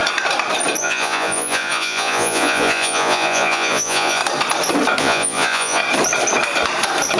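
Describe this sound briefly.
Wooden kung fu training dummy being struck in a rapid, continuous run of wooden knocks and clacks, as arms hit its wooden arms and trunk.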